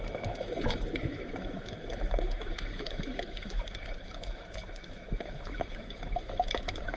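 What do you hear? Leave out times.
Underwater sound picked up by a submerged GoPro: a steady watery rumble with scattered sharp clicks and crackles.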